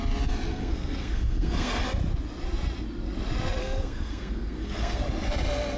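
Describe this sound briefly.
Quadcopter's electric motors and propellers whining, the pitch rising and falling with the throttle.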